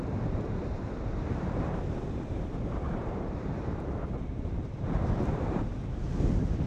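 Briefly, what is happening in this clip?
Wind rushing over the microphone of a GoPro carried on a Sky Eye RC plane in flight.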